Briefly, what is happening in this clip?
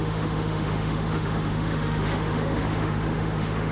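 Heavy diesel engine of earthmoving machinery running steadily at a constant, low hum.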